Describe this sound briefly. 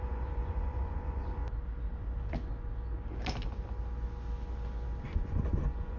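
A steady low hum with faint steady tones, broken by a few sharp clicks and knocks.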